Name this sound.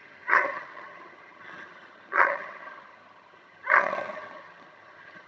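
dog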